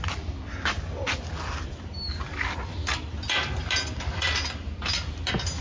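Irregular clicks and knocks of a rusty steel gate being handled and opened, the loudest knock about three seconds in.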